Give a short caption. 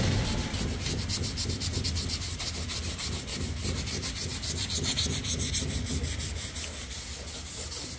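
A fine abrasive pad rubbed by hand over epoxy-primed sheet-metal door jambs and body panels, a steady scratchy scuffing.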